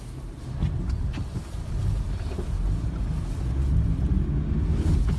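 Car engine heard from inside the cabin, pulling the car up a slippery, snow-covered driveway. Its note rises and falls a couple of times as the throttle is worked.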